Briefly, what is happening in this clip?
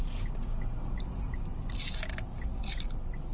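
A person chewing a crispy fried vegetable fritter close to the microphone.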